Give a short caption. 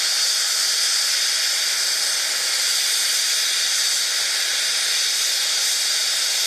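Turbine engines of a Eurocopter EC135 air-ambulance helicopter running on the ground, a steady high-pitched whine and hiss that neither rises nor falls.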